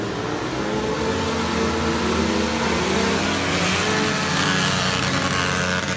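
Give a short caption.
A pack of small dirt-track racers running laps, their high-revving engines rising and falling in pitch as they go round.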